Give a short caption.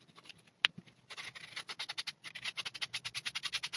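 Sandpaper rubbing along the cut edge of a leather wallet panel, smoothing the edge.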